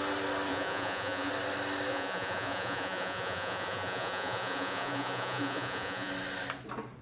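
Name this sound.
motor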